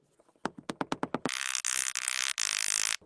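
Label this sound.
power tool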